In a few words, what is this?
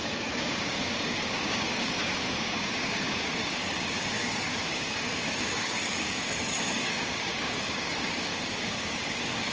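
freight train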